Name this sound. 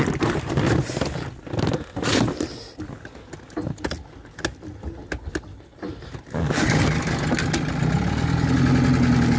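outboard motor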